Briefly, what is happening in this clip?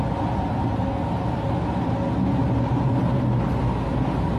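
Metro train running, heard inside the carriage: a steady rumble and rail noise with a faint steady motor whine.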